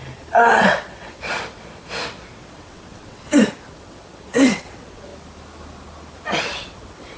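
A man's short, forceful voiced exhales during push-ups, one grunt-like breath per rep, each falling in pitch. They come about once a second at first, then further apart.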